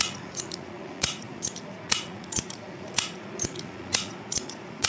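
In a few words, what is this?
pen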